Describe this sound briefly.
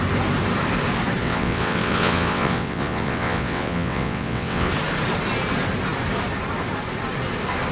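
MAN D0834 four-cylinder inline turbodiesel of a Volkswagen 17-230 OD Euro V bus running, heard from aboard the bus.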